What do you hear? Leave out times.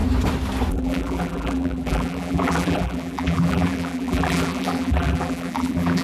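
Scattered faint clicks and rustles of people moving about a small room, with camera handling noise, over a steady low hum.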